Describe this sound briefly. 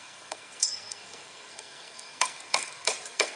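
Wooden baton striking the spine of a 30 cm Old Hickory full-flat-ground knife, batoning the blade through a log.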